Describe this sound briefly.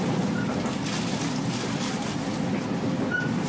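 Steady rumble heard from inside a Long Island Rail Road electric commuter train car, with a faint steady whine and a few scattered light clicks.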